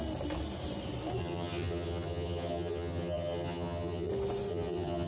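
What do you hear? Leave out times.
A small wheeled robot's electric drive motors whining as it drives, the pitch gliding up and down as the wheels change speed.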